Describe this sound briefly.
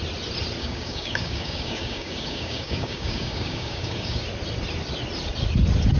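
Outdoor background of faint bird chirps, with low rumbling gusts of wind on the phone's microphone and three single sharp clicks.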